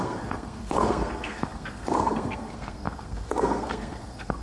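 Tennis rally on a clay court: four crisp racket-on-ball strikes, trading back and forth about once every second or so, with fainter knocks between them.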